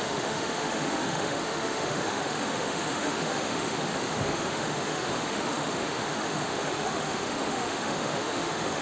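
Flash-flood water rushing down a flooded town street, a loud, steady, unbroken rush from a river that has burst its banks.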